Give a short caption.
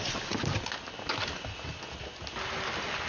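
Rain falling.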